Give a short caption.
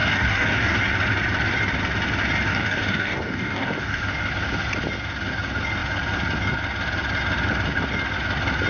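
Diesel locomotive of a ballast train running steadily.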